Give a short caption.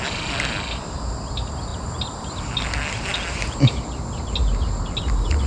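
Wind rumbling on the microphone in irregular gusts.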